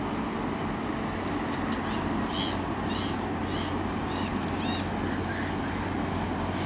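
Large cargo ship passing close by, its engines making a steady low drone with a constant hum. Over it, a bird gives a quick string of short calls from about two to five seconds in, and one more near the end.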